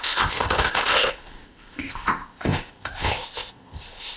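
Plastic cling film crinkling as hands stretch and press it over the rim of a glass bowl, densest in the first second or so, then in shorter patches.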